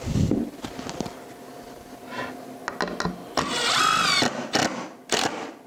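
Wooden boards knocked and shifted into place, then a Makita cordless drill runs for about a second, drilling a hole through the pine board, followed by two sharp knocks.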